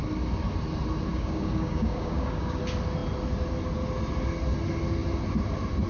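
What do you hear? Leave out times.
Interior of a Class 707 Siemens Desiro City electric multiple unit under way: a steady rumble of wheels on the rails.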